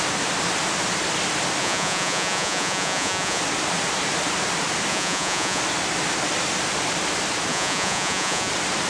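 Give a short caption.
Loud, steady rushing noise, even and unbroken throughout, like running water or a hiss.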